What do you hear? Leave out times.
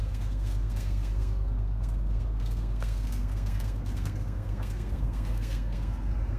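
Inside the carriage of an ES2G "Lastochka" electric multiple unit on the move: a steady low rumble with occasional clicks and knocks from the running gear.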